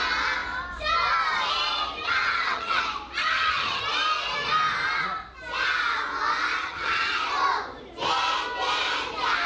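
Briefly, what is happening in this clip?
A group of young children shouting and calling out together, many high voices overlapping, loud and nearly continuous with a couple of short lulls.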